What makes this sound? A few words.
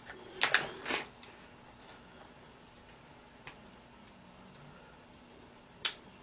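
crab shell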